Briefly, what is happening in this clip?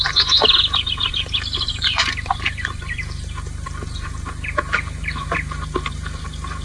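Birds chirping and twittering faintly.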